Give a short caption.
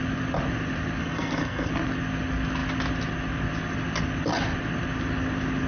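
Metal ladle knocking and scraping against the sides of an enamelled cast-iron pot while thick lentil soup is stirred: a few sharp knocks.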